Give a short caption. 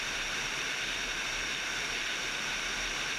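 Steady rush of airflow past a camera mounted on a glider's wing in flight.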